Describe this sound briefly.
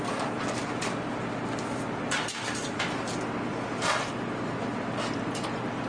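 Steady kitchen background hum and hiss, with a few short knocks and rustles as raw duck pieces are handled and dredged in stainless steel pans.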